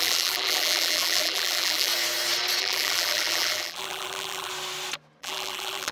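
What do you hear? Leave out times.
Angle grinder grinding down the welds on the top of a bundle of steel rods.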